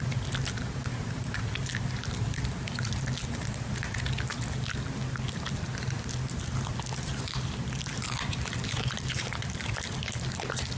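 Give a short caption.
A puppy chewing a raw baby carrot: irregular sharp crunches and clicks of teeth biting into the carrot.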